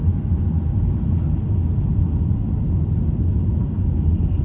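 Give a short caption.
Steady low rumble of a car's engine and tyres on the road, heard from inside the moving car.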